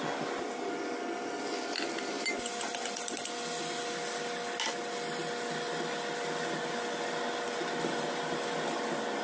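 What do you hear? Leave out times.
Spatula clicking and scraping against a nonstick frying pan while a zucchini-and-potato pancake fries, with sharp knocks now and then.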